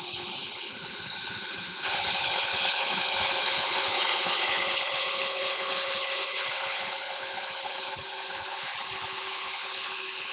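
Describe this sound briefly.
Radio-controlled model helicopter's motor and rotor whining steadily in flight.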